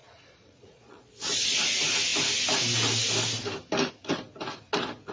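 A steady hiss that starts suddenly about one and a half seconds in, lasts a little over two seconds and cuts off.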